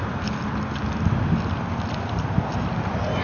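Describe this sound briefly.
A car driving past close by.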